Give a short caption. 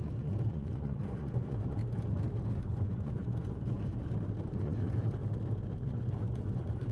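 Car driving along a gravel road, heard from inside the cabin: a steady low rumble of engine and tyres on gravel.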